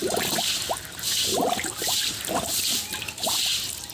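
A calf drinking from a basin of water, slurping and sucking in short wet gulps about twice a second.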